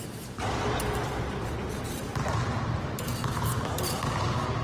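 Fencers' footwork thudding on a hard floor during smallsword practice, with scattered sharp clicks at irregular moments.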